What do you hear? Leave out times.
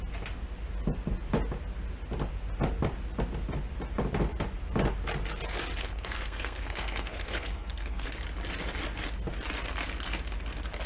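A plastic bag of brown sugar crinkling and rustling as it is handled, with irregular small clicks.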